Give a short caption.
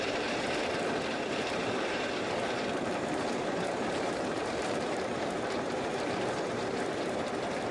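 Single-engine light aircraft's piston engine and propeller running at a steady low power while taxiing on a grass airstrip, heard from inside the cabin.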